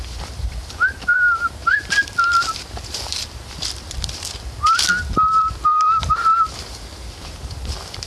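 A person whistling two short tunes a few seconds apart, each of four clear notes that start with a little upward slide, with footsteps crunching on dry leaf litter underneath.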